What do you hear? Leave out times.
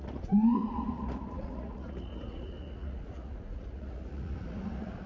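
Busy city-street crowd noise with people talking nearby and traffic underneath.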